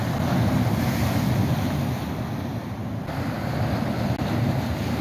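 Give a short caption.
Sea surf washing and breaking over a rocky shoreline, rising and falling in several swells as waves come in, with wind buffeting the microphone.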